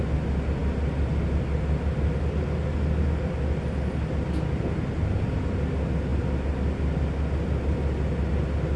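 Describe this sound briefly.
New Flyer XD60 articulated diesel bus heard from inside while under way: a steady low engine and road rumble.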